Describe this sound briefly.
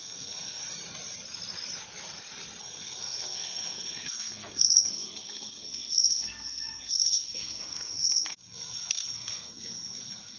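Insects chirping in short, repeated high-pitched bursts over a steady outdoor background.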